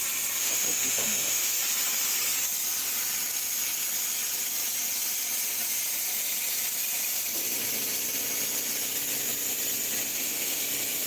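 Plasma cutter torch cutting through rain-wet sheet steel: a loud, steady hiss of the arc and air jet. A low steady hum joins in about seven seconds in.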